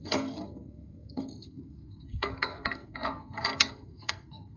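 A steel blade flange being worked onto a log saw's motor shaft against the blade. It makes a run of quick metallic clicks and clinks in the second half.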